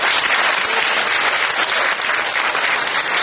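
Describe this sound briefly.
Audience applause, a dense steady clapping that starts a moment in.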